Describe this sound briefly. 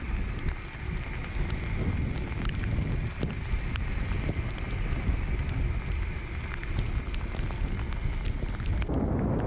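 Rain falling with wind buffeting the microphone, the sharp ticks of drops scattered throughout.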